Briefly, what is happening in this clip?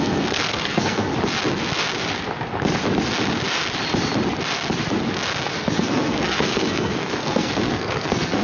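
A 150-shot fireworks battery (cake, item 6C1503C) firing continuously.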